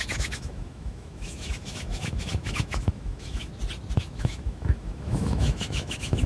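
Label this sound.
clay handling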